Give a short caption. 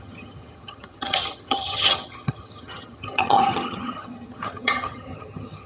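Metal spoon scraping the inside of a stainless steel bowl and clinking against the rim of a glass jar as chilli pickle is spooned into the jar, in intermittent clinks and scrapes.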